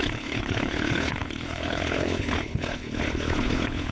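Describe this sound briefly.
2013 Honda Foreman 500 ATV's single-cylinder engine running through its HMF aftermarket exhaust, revving up and down with the throttle as the quad is ridden. Frequent knocks and rattles come from the machine going over rough ground.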